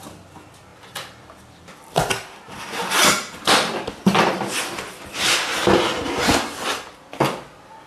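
Cardboard packing scraped and slid over a 3D printer's top lid, with several sharp knocks and clatters as the lid is handled, starting about one and a half seconds in and stopping shortly before the end.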